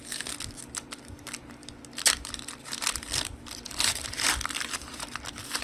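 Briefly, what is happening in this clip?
Foil wrapper of a trading-card pack being handled and torn open.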